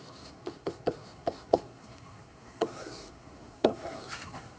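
Stylus writing on a pen-input screen: a string of light, irregular taps and short scratching strokes as equations and a brace are drawn.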